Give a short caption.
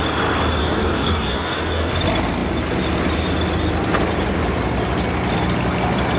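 Leopard C1 tanks driving past.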